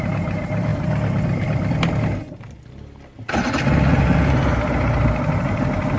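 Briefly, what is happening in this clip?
Johnson V4 two-stroke outboard motor running steadily.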